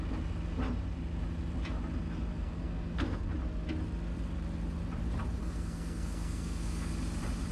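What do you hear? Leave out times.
Excavator's diesel engine running steadily under digging load, heard from inside the cab, with scattered knocks and scrapes as the bucket cuts into soft dirt.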